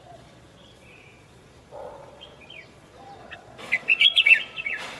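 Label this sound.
bulbul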